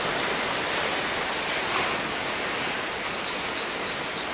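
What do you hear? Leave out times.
Sea waves washing in the strait.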